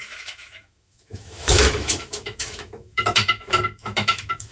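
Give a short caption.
Floor loom weaving: wooden boat shuttles clattering and sliding across the warp while the beater is pulled to knock each pick of cotton weft into place.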